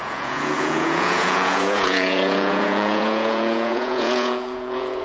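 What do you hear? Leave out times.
A BMW engine accelerating hard.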